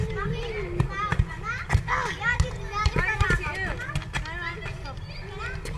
Fisksätra Allé - Samedi midi à l'air de jeu
Svealand, Sverige, 4 May 2013, 14:01